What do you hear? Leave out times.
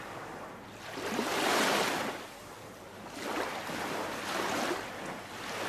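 Small waves on a reservoir washing and lapping.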